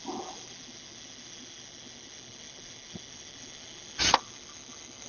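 A single sharp mechanical click about four seconds in from the Kiev-4 camera's mechanical self-timer running out and tripping the shutter release; the self-timer is working. A faint steady hiss underneath.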